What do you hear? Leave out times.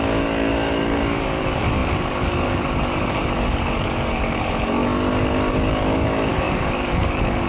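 VéloSoleX moped's small two-stroke engine running under way.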